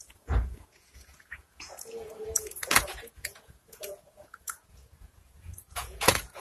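A person chewing chocolate: scattered soft clicks and smacks from the mouth, with a faint short vocal sound about two seconds in.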